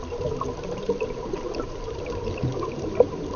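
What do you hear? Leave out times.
Scuba diver breathing through a regulator underwater: the rushing, bubbling noise of exhaled air comes in about four loud bursts, with quieter stretches of underwater hiss between them.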